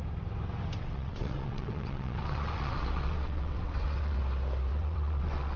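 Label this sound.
wheel loader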